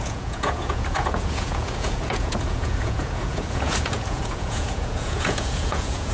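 Screwdriver driving screws through the steel case into a replacement computer power supply: irregular short metal clicks and taps, the sharpest about two and a half seconds in and a quick cluster near the end, over a low steady hum.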